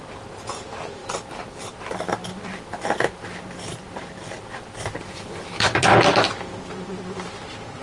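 Scissors snipping and a card with adhesive denim strips being handled on a wooden table, along with the cut-off denim scraps: scattered small clicks and rustles, with one louder rustle lasting under a second about six seconds in.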